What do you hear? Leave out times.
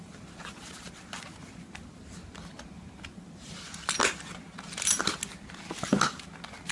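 Playing cards handled by hand.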